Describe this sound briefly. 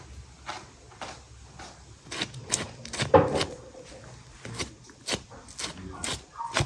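Knife trimming silverskin and fat from a raw beef leg on a wooden board: irregular sharp clicks and wet tearing as the membrane is cut and pulled away.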